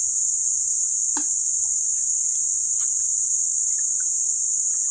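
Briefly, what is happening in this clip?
Steady, high-pitched chorus of insects from the surrounding forest, running without a break.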